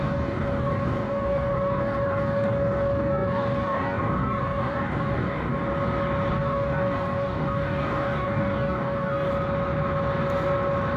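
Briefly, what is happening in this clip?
Airbus A321XLR prototype's turbofan engines running as it rolls on the ground: a steady whine over an even rushing noise, holding pitch throughout.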